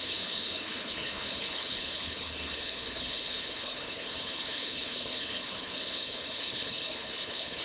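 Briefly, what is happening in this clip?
Diesel-powered concrete and asphalt cutter running with a steady, dense mechanical noise.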